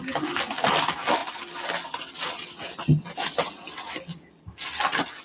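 Plastic stretch wrap being pulled and crinkled off a plastic reptile rack: a run of rustling and crackling with small clicks, then a louder burst of crackling about four and a half seconds in.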